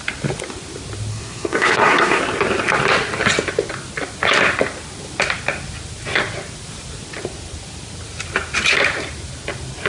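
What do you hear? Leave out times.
Catit Design Senses Roller Circuit, a plastic ball-track cat toy, clicking and rattling as kittens bat at the track and the ball inside it. Light knocks come scattered, in bunches of quick taps.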